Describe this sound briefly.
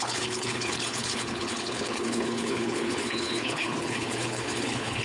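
Tomato-based stew sauce simmering in a pan: a steady bubbling crackle of many small pops, with a low steady hum underneath.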